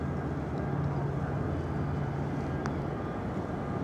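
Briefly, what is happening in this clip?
Low, steady engine drone of a passing Wightlink car ferry, heard across open water.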